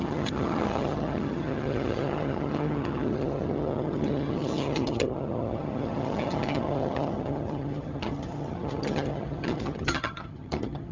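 Heavy vehicle running steadily, with a cluster of sharp knocks and clicks in the last few seconds.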